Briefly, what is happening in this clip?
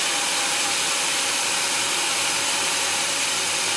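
Band-sawmill blade cutting lengthwise through a teak log, a steady high hissing saw noise.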